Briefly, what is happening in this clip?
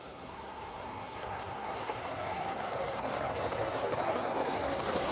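Gauge 1 model trains running on garden track, wheels clattering over the rails. The clatter swells as one train approaches and passes, eases off.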